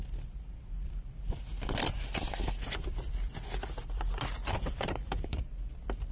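Thin paper instruction sheet rustling and crackling as it is handled and moved, louder about two seconds in and again between about four and a half and five and a half seconds.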